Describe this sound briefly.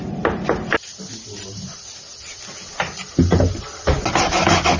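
Chef's knife slicing an onion on a wooden chopping board.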